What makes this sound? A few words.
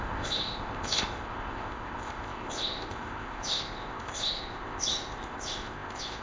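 computer mouse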